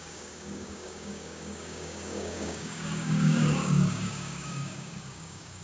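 A motor vehicle's engine, building to a peak about three and a half seconds in and then fading away, as when a vehicle drives past.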